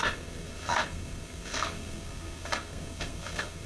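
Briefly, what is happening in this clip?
Carving knife taking fine shavings off a pine duck decoy's bill.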